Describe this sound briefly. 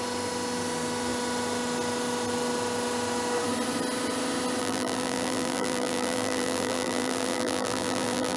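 Hydraulic baling press's electric motor and pump running with a steady whine.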